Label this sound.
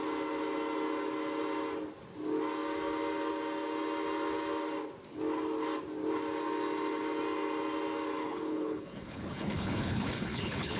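steam locomotive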